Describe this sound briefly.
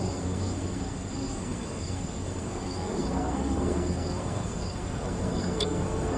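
Airbus A320 jet airliner climbing out overhead, its engines a steady distant low rumble. Crickets chirp in a steady run of short high pulses over it.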